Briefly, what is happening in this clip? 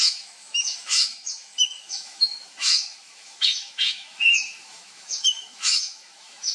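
Drongo calling.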